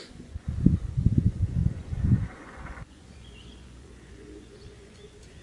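Wind gusting across the microphone in low, irregular buffets for about two seconds, cutting off abruptly. Then a quiet outdoor background with a few faint bird chirps.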